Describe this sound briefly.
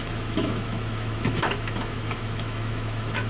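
Scattered clicks and knocks of parts being handled and fitted in a car's engine bay, about eight in all.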